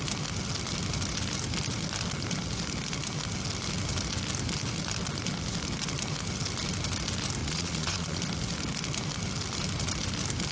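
Bonfire of dry sticks and leaves burning, with a steady low rushing roar of flame and constant crackling of twigs.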